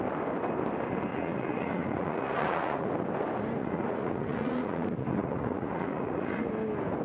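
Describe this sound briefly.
Snowmobile engine running hard through deep snow, its pitch rising and falling repeatedly as the throttle is worked.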